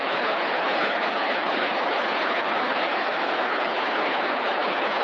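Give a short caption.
Ocean surf: a steady, even rushing of water with no separate wave crashes standing out.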